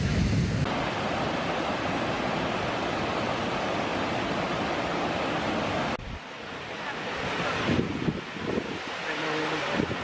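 Steady rush of falling water from a waterfall and river rapids, with wind on the microphone. It changes suddenly about half a second in, and again about five and a half seconds in, where it drops quieter.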